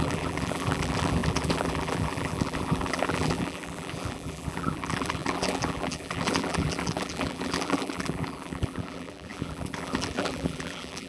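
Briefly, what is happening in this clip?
Mountain bike riding a dirt trail: tyres rolling over dirt, roots and rocks with a dense, steady clatter of knocks and rattles as the bike bumps along.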